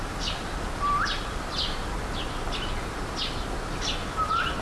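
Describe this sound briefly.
Ducklings peeping.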